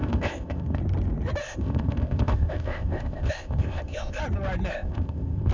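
Untranscribed talking and laughing inside a car cabin, over the car's steady low rumble.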